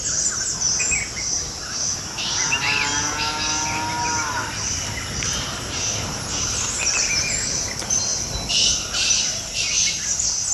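Morning countryside sounds: a steady high trill of insects and scattered bird chirps, over low wind noise. A cow moos once, one long rising-and-falling call, about two seconds in.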